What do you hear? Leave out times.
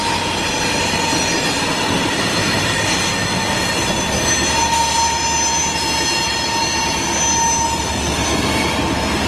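Loaded ore train of EMD diesel road-switcher locomotives (GP40-2, GP40 and GP39) hauling heavy gondolas across a wooden trestle: steady noise of the engines and rolling wheels.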